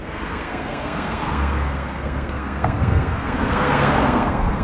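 Road traffic: the hiss of a vehicle's tyres and engine swells to a peak about three and a half seconds in, then begins to fade, over low rumble.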